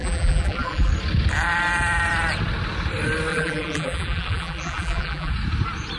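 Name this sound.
sheep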